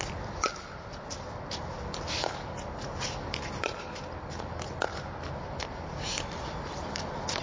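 Pickleball rally: four sharp pops of paddles striking the plastic ball, spaced a second or two apart and coming slightly faster as the rally goes on, with fainter clicks between.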